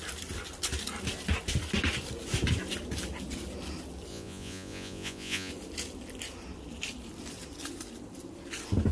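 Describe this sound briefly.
Dogs playing in a yard: short dog sounds among many small sharp clicks.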